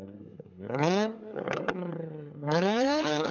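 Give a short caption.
Nissan Z's VQ V6 through a Tomei Extreme Titanium exhaust, revved again and again with quick throttle blips. Each rev rises sharply and falls back toward idle, and some blips bring a few sharp cracks.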